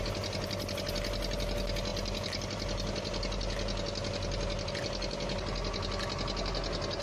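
Fishing boat's engine running steadily while under way, with a fast, even beat and a steady hum.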